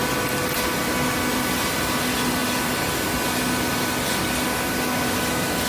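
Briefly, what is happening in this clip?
Fully automatic horizontal hydraulic baler running: the steady hum and whine of its hydraulic power unit.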